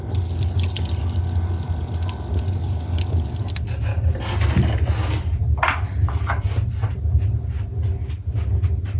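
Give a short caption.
A steady low rumble under scattered clicks and knocks.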